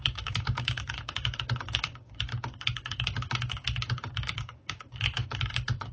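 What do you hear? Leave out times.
Continuous fast typing on a CannonKeys Rekt1800 full-size mechanical keyboard fitted with lubed Gateron Ink Black V2 linear switches and PBT keycaps, a dense run of keystrokes with a few short breaks.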